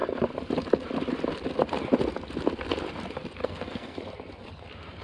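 Nylon yabby trap net being shaken out over a plastic tub: rustling and rattling of the net, with a rapid, irregular clatter of yabbies dropping and scrabbling onto the plastic. It is loudest right at the start and thins out toward the end.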